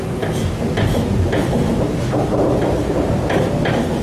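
Pen tip tapping and sliding on an interactive smart board's screen during handwriting: a series of light, irregular clicks.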